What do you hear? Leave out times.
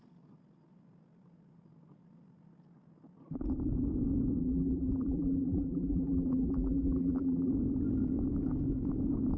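Steady wind and road noise from a camera riding on a moving bicycle.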